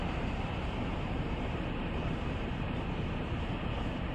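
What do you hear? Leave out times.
Strong blizzard wind rumbling on the microphone, with cars driving on a snow-covered road.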